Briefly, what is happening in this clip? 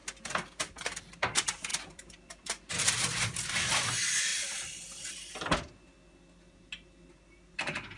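Aluminium foil crinkling and rustling as foil-wrapped aluminium engine cases are handled and slid into an oven.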